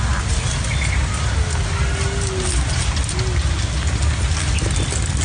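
Low steady outdoor rumble, with a few light rustles and snaps of twigs and leaves as a stick is poked into a leafy bush, more of them about four and a half seconds in.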